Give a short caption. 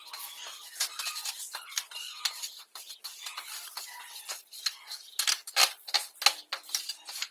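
Long straight-edge scraped back and forth across a damp sand-cement mortar floor bed as it is screeded level.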